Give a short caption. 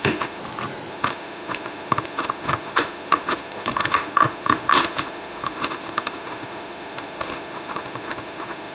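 Irregular small metallic clicks and ticks of a thin hook pick working the pins of a DOM pin-tumbler euro cylinder under light tension, some louder taps among them.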